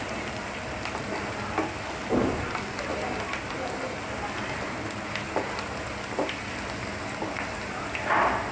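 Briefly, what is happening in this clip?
Sliced onions frying in hot oil in a pan: a steady sizzle full of small crackles.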